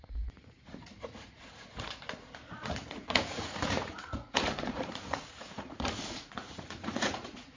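Brown wrapping paper crinkling and rustling in irregular crackles as a dog noses and paws at a wrapped present, starting about one and a half seconds in.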